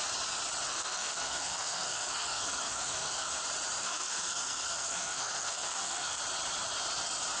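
Right-angle air die grinder running steadily with a Scotch-Brite disc, scouring pumpage buildup out of a centrifugal pump's mechanical-seal bore: a loud, even hiss.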